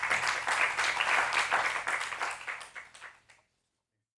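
Audience applauding, a dense patter of many hands clapping, fading out about three and a half seconds in.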